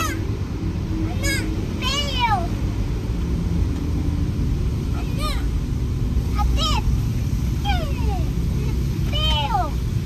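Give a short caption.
A cat meowing over and over in short rising-and-falling cries, many of them in quick succession, over the steady low rumble of road noise inside a moving car.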